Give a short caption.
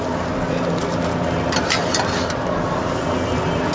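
Busy street-food stall ambience: a steady hum under background voices, with scattered sharp clicks and taps of utensils.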